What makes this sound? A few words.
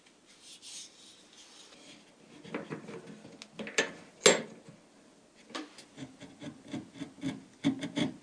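sanding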